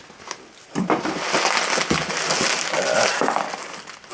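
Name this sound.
bubble wrap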